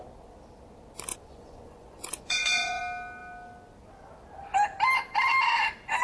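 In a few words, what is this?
rooster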